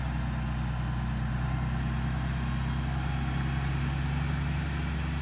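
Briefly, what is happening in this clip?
Farm tractor engine running steadily under load, pulling a shed across the pasture on a tow strap.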